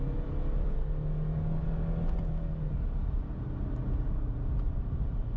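2014 BMW 125d's four-cylinder turbodiesel heard inside the cabin under hard acceleration in third gear, its note climbing. About two and a half seconds in it upshifts to fourth, the pitch drops, and the revs ease off toward the end as the car slows.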